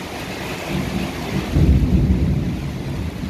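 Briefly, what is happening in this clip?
Heavy tropical rain falls steadily while thunder rolls again and again in low rumbles.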